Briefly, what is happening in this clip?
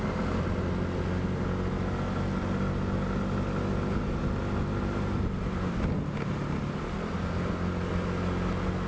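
Scooter engine running in city traffic, picking up from a standstill and rising and falling in pitch as it speeds up and eases off, over steady road noise and the engines of surrounding scooters.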